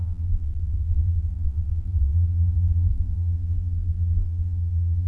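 A 1955 Chevrolet's engine running at a low, steady idle as the car rolls slowly past, with a brief click right at the start.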